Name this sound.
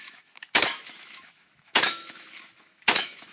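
gunshot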